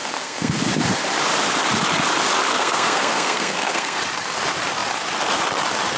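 Steady rushing hiss of skis sliding on groomed snow, mixed with wind on the microphone of a camera carried by a moving skier, swelling about one and a half seconds in and then easing.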